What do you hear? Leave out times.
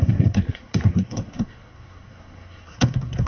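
Computer keyboard typing: quick clusters of keystrokes.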